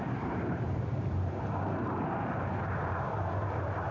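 Aermacchi MB-339 PAN jet flying an aerobatic manoeuvre, its Rolls-Royce Viper turbojet making a steady, loud jet noise.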